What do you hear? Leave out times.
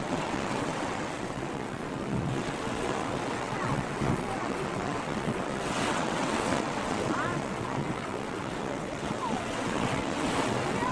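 Sea waves washing and lapping in shallow surf, a steady rushing wash, with wind buffeting the microphone.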